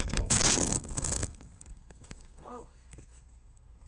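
Loud rustling and knocking, like a microphone or recording device being handled, lasting about a second and a half, then cutting off. A faint voice follows in the background.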